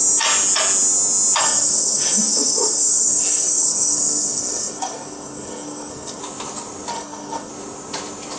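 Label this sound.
parrot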